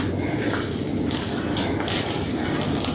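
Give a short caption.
A hand kneading crumbly, floury cookie dough in a glass bowl: faint squishing and crunching. Three short sharp clicks.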